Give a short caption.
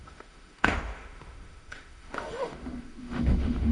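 Kobelco excavator working.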